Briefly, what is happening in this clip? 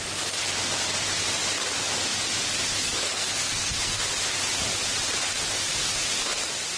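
Dry autumn leaves rustling in a steady hiss.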